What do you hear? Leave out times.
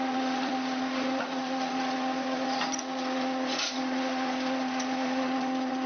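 Electric noodle-cutting machine running steadily.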